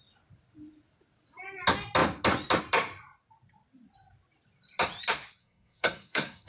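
Hammer blows on bamboo poles: a quick run of five sharp strikes about one and a half seconds in, two more just past the middle, then a steady run of strikes near the end, about four a second.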